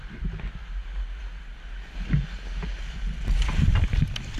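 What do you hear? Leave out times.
Ice hockey play heard from a camera worn by the goaltender.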